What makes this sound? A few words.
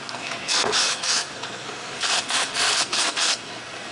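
spray paint can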